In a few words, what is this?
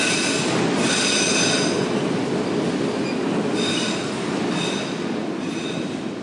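freight train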